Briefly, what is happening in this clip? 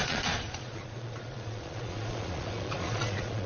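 Metal spoon stirring diced carrots and corn in a stainless steel sauté pan.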